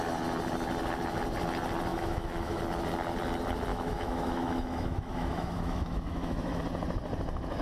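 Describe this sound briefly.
Two-blade crop-spraying helicopter running close by with its rotor turning, a steady engine tone under the rotor noise while it sits beside the chemical tender being reloaded. Late on, the steady tone gives way as it lifts off and flies away.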